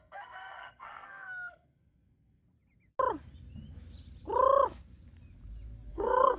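A rooster crows once, in several parts with falling notes. After a short pause, chickens give a run of loud, drawn single calls about every second and a half.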